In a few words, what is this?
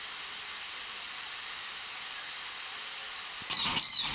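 parakeet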